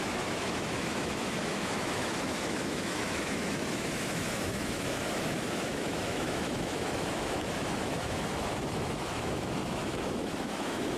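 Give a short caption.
Ocean surf breaking on a sandy beach, a steady wash with wind on the microphone.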